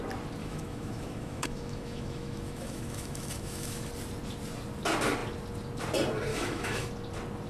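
Crockery and utensils clattering at a noodle stall: one sharp clink about one and a half seconds in, then a couple of rougher clattering bursts past the middle, over a steady faint hum.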